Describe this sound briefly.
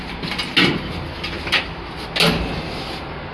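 Elevator in a subway station.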